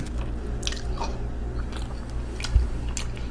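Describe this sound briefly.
Close-miked mouth sounds of a person chewing forkfuls of food, with scattered wet smacks and clicks over a steady low hum.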